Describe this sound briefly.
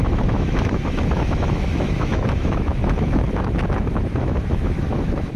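Wind buffeting the microphone from the open window of a moving car: a loud, rumbling rush with many small crackles, road and car noise underneath.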